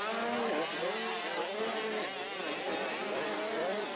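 Several motocross bikes' engines revving hard on the dirt track, overlapping. Their pitch climbs and drops repeatedly as the riders accelerate and back off.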